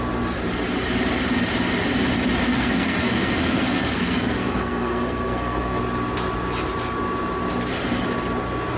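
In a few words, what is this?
sewing machine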